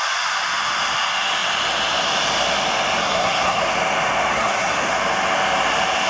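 Twin-engine turboprop aircraft taxiing, its engines and propellers running with a steady rush that grows a little louder as it comes closer.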